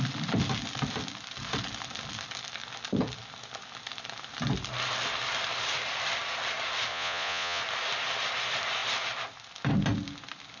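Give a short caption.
Korean vegetable pancake batter frying in oil in a pan, a steady sizzle and crackle.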